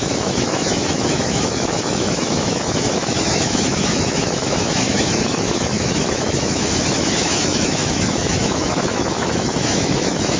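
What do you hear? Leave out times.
Steady rushing of floodwater as the foaming front of a flash flood surges over a dry riverbed, with wind buffeting the microphone.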